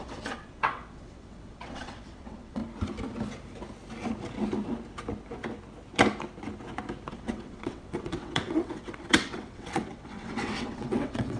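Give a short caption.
Glass tableware being unpacked by hand: glass pieces knocking and being set down on a table, among the rustle and scrape of a cardboard box and corrugated cardboard packing inserts. There are a few sharper knocks.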